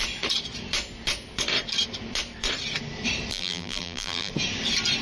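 Sharp metal-on-metal taps and clinks from sickle blades being worked, irregular, about two or three strikes a second.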